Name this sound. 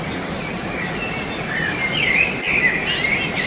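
bird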